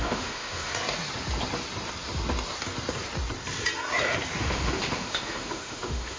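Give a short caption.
Oxtail pieces sizzling as they sear in oil and caramelized brown sugar in a metal pot, the browning stage of a Caribbean stew.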